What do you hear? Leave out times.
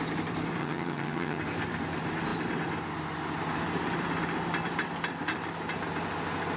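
Heavy diesel engine of earthmoving machinery running steadily, with runs of clanking.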